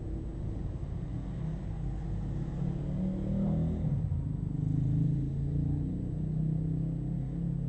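A motor vehicle's engine running close by, a low steady hum whose pitch rises and dips about two and a half to three and a half seconds in before settling again.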